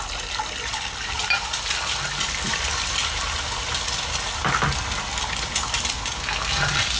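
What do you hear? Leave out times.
Food sizzling and crackling in a frying pan.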